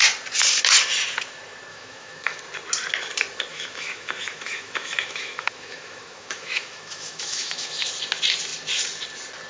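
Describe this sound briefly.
Hands handling small travel items close to the microphone.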